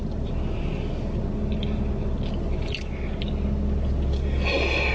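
Close-up chewing of a soft, iced piece of fried birthday cake, with a few faint wet clicks, over a steady low rumble inside a car with the engine or climate fan running. Near the end comes a brief hummed 'mmm'.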